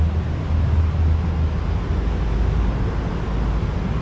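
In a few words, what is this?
road traffic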